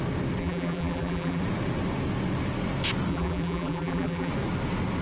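Ultralight aircraft's engine and propeller droning steadily, heard from inside the cockpit. There is a single short click about two and a half seconds in.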